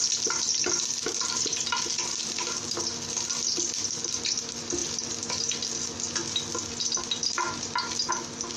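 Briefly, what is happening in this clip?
Chopped garlic sizzling in hot oil in a pot.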